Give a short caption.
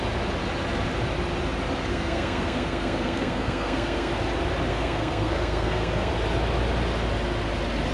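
Diesel engine of a heavily loaded Thaco Forland four-wheel-drive truck labouring uphill on a dirt track as the truck passes close by. The engine runs steadily under load, its note wavering slightly.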